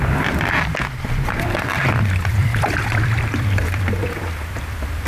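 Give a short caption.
An inflated packraft loaded with a bike being pushed across pontoon decking and slid into a river.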